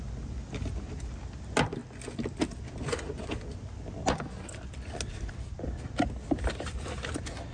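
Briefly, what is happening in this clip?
Plastic trim clips popping and plastic panel knocking as a Toyota Prado 150 Series door-sill scuff plate is prised up and pulled off by hand: scattered sharp clicks and knocks over a low steady hum.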